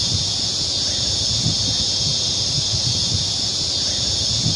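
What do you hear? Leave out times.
A steady, loud insect chorus: a continuous high, shrill drone that never breaks, with a faint low rumble underneath.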